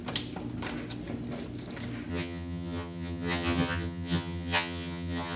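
Cardboard packaging sleeve being worked off a plastic automatic egg turner: irregular rustles and clicks of cardboard, plastic trays and a plastic bag, with a few sharper clicks in the second half, over a steady low hum.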